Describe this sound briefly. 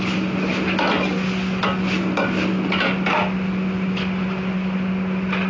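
Steel ladle knocking and scraping against a wok as noodles are stir-fried, in irregular clusters of sharp clanks, over a steady low hum from the wok station.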